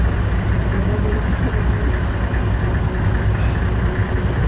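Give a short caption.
Safari vehicle engine idling with a steady low rumble.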